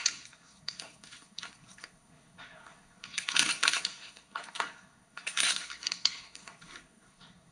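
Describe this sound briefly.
Small steel parts clinking and rattling in short, scattered bursts: the spring screws being handled and fitted into the pressure plate of a Ducati wet clutch. A faint low hum runs underneath.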